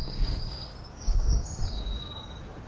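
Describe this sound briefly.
Small birds singing in high, clear whistled notes and short falling phrases, with irregular low rumbling bumps underneath.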